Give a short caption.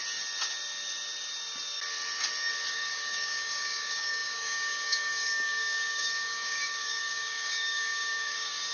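Electric plunge router running at full speed with a steady high whine, its bit cutting grooves into a wooden panel.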